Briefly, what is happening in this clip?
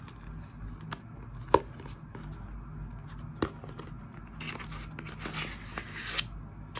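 Packaging being opened and handled.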